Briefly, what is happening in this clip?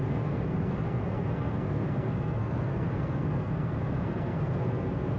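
Steady cabin drone of an Embraer E190 airliner in cruise, heard from inside the cabin by the wing: a loud, even rush of airflow and engine noise, strongest low down, with faint steady tones over it.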